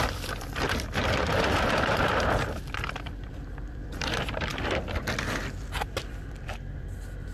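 A puppy digging and nosing in loose soil: scrabbling and rustling of dirt in bursts, loudest about one and a half to two and a half seconds in, then scattered small scratches.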